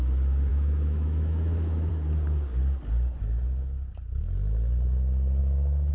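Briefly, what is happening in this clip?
An off-road 4x4's engine pulls at low speed over rough ground. Its revs rise and fall again and again as it climbs and crawls.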